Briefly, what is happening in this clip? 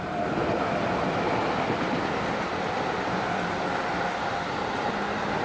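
An electric commuter train passing at speed, with wheels rumbling and clattering on the rails.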